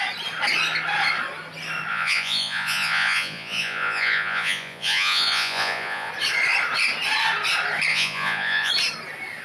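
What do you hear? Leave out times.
Rainbow lorikeets screeching and chattering, a dense, unbroken stream of short shrill calls.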